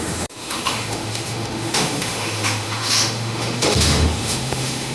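A metal gate and a door being handled as someone walks through, with scattered clicks and knocks and a louder, deeper bump about four seconds in.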